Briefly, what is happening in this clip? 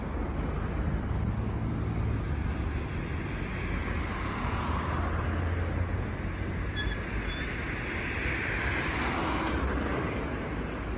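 City street traffic: a steady hum of motor vehicles.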